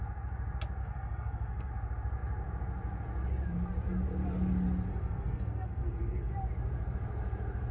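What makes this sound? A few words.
traffic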